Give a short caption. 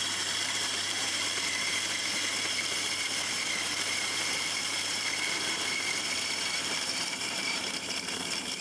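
Electric burr coffee grinder running, grinding robusta beans at a coarse setting for a V60 pour-over: a loud, steady motor whir with grinding noise and steady high tones.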